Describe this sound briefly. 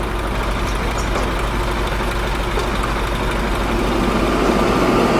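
Jet aircraft turbine noise: a steady hum with a held whine that builds slowly in loudness.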